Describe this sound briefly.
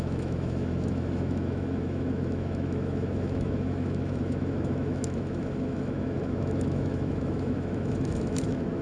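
Car engine and tyre noise heard from inside the cabin while driving, a steady low drone.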